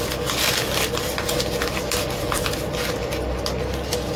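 Poly ribbon crinkling and rustling in short, irregular crackles as the loops of a bow are pulled out and fluffed by hand.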